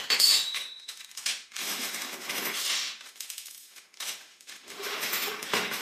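Loose metal hardware (screws, washers, brackets and steel clamps) clinking and jingling in irregular bursts as it is shaken out of a plastic bag onto a wooden table, with the bag crinkling.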